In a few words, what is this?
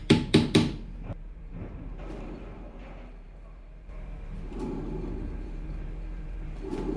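hammer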